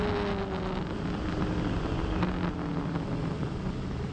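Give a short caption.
Kawasaki Versys 1000 SE's inline-four engine on the move under a heavy rush of wind noise.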